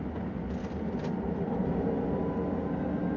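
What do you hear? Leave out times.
Airliner engines heard from inside the cabin during taxi: a steady whine and hum.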